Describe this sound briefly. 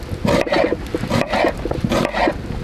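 Opinel folding knife slicing an onion on a wooden cutting board: a rapid run of sharp knocks of the blade on the board.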